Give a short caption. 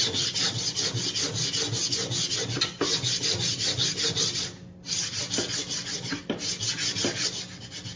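Pine boards being hand-sanded with sandpaper.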